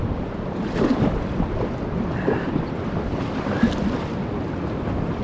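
Kayak paddle strokes dipping into the river about every second and a half, over a steady rush of moving water and wind on the microphone.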